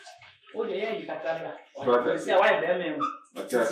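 Speech only: a person talking in three short stretches with brief pauses between.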